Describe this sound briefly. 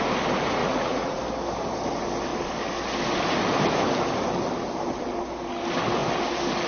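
Small sea waves breaking and washing up a sandy beach.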